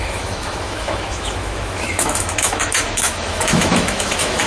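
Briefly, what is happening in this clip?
A kitten chasing and batting a ping-pong ball on a hard tile floor.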